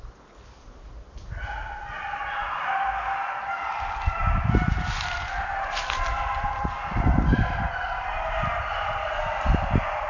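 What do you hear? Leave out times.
Pack of beagles baying on a rabbit's trail.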